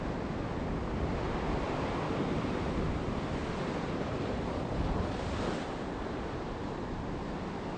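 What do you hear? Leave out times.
Ocean surf breaking and washing in over sand and low rocks, a steady rush of foaming water.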